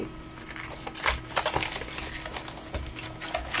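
Paper and card rustling: a greeting card and envelope being slid out of a paper pocket and the pages of a spiral-bound card book being turned, in a string of short, quiet rustles.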